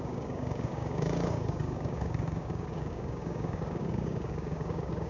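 Megamoto 212 minibike's single-cylinder four-stroke engine running at a steady throttle while riding along a dirt trail, heard from the rider's position. About a second in there is a brief rush of noise.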